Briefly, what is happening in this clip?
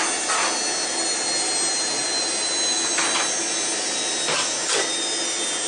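Zanussi washer-dryer drum spinning down after a 1200 rpm spin: a steady whirr with a faint high whine slowly falling in pitch as the drum slows. A few short knocks come through.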